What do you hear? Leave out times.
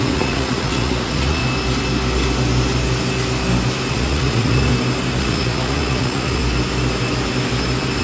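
Steady low mechanical drone with a pitched hum, swelling slightly a few times.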